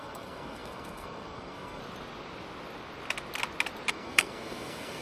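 Stones clicking underfoot on a loose rocky track, a few sharp clicks about three to four and a half seconds in, over a steady rushing background noise.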